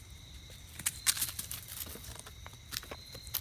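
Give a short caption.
Scattered dry crackling and rustling of leaf and straw mulch.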